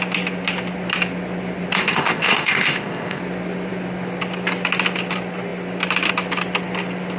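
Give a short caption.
Typing on a backlit mechanical keyboard.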